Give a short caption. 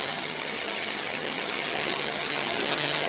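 Shallow stream water rushing steadily over stones.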